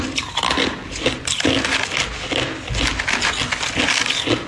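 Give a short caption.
Hard clear ice being bitten and chewed up close: a fast, irregular run of sharp crunches and cracks as the chunks break between the teeth.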